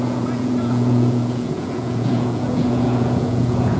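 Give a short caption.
A steady, low droning hum from a motor or machine running throughout, with faint distant voices over it.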